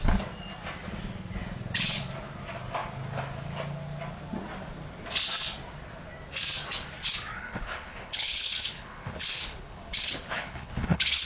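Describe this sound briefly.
Yuhina calling over and over.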